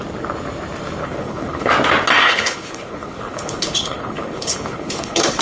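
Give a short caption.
Metal tongs handling cooked conch shells, clattering shell against a stainless steel pot and a ceramic plate as they are lifted out and set down. The clatter comes in three bunches.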